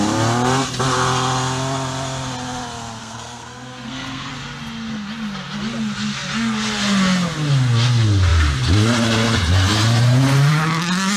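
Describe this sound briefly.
Rally car engines passing through a bend on a closed special stage, one after another, each revving up and down through gear changes.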